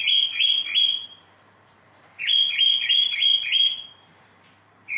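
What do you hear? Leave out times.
Cockatiel singing.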